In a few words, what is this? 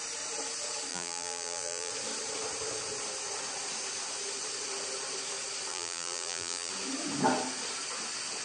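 garden hose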